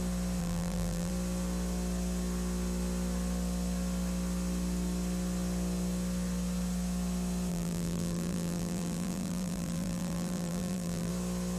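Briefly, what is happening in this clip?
Steady electrical mains hum: a low, constant buzz with many overtones and no other sound over it.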